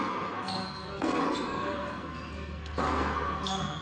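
Tennis rally: three sharp thwacks of the ball off racquet strings and court, about a second and a half apart, each ringing on in the large indoor hall.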